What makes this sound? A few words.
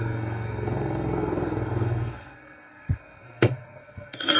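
bench grinder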